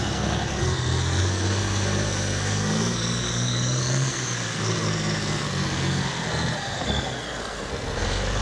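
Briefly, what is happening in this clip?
International 1486 pulling tractor's diesel engine running loud as the tractor drives slowly.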